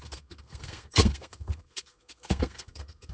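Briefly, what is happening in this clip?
Clicks and knocks of metal motor parts and tools being handled on a wooden workbench while a gearmotor is taken apart.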